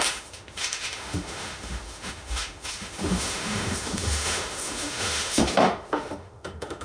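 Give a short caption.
Light clicks and handling noise as a metal knob is screwed onto a drawer front by hand.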